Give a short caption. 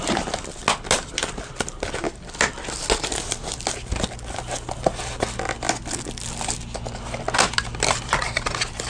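Foil trading-card pack and box wrapping crinkling and tearing by hand.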